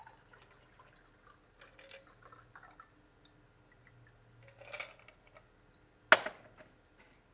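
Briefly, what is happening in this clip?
A cocktail being mixed: faint liquid pouring and dripping with light clinks of glassware.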